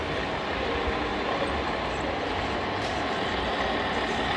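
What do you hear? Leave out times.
RC dump truck's reversing beeper sounding a steady, evenly spaced beep over a faint running motor.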